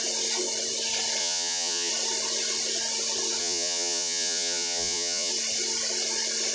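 A steady, even rushing hiss with a faint steady hum under it, unchanging throughout, and one brief low thump about five seconds in.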